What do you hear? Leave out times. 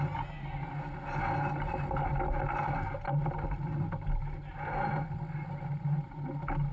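Sailboat under way downwind: a steady rush of water along the hull and wind, with scattered short clicks and knocks from the deck gear as the crew works the lines.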